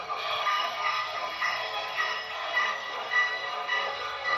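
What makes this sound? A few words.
model train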